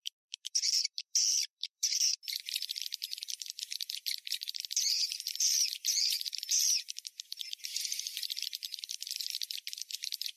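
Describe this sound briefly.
Swiftlet lure-call recording (suara panggil walet): high-pitched chirping and twittering of swiftlets, a track played to draw the birds into a swiftlet house.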